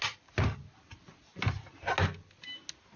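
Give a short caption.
Sharp plastic clicks and knocks from the hard plastic body and attachments of a Hoover Jovis handheld vacuum being handled, about five in all, a few with a dull thump; the vacuum motor is not running.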